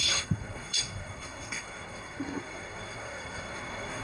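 Steel motor-mount bracket parts clinking against each other as they are handled and fitted together, with two ringing metal clinks in the first second, then light scraping and handling.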